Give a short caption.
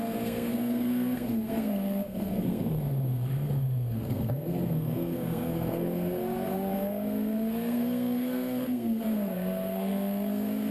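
Race car engine heard from inside its stripped cabin, lapping a circuit at full throttle. The engine note climbs steadily under acceleration and drops sharply several times, as the driver brakes and shifts down for corners.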